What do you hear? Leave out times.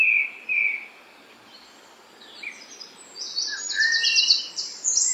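Several small birds chirping and singing in quick, high-pitched trills that overlap one another, with a couple of short lulls between bouts.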